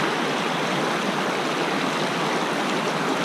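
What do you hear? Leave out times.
Shallow river riffle rushing over rocks, a steady wash of running water.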